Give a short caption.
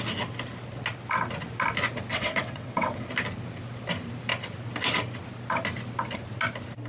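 Kitchen knife cutting apples on a cutting board.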